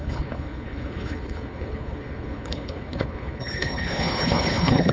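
Small electric screwdriver running for about a second and a half near the end with a steady whine, driving a screw through the jig's stop block into the handle's threaded post. A few light handling clicks come before it.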